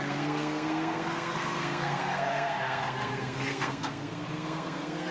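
A pack of BriSCA F2 stock cars racing on an oval, several engines running together at shifting pitch as they pass close by, with tyres skidding. Two short sharp knocks about three and a half seconds in.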